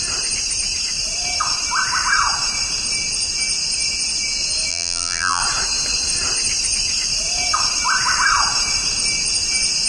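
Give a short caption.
Natural ambience: a steady chorus of insects.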